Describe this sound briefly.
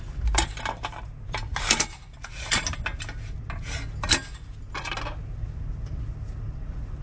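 Tow truck's engine running steadily while its hydraulic wheel lift raises the front of a car.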